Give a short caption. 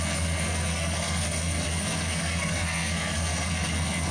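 A lash-up of Union Pacific diesel locomotives passing close by with a loud, steady engine drone.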